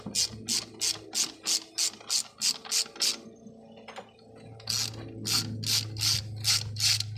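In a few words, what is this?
ratchet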